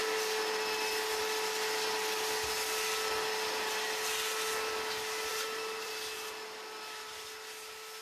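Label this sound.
vacuum cleaner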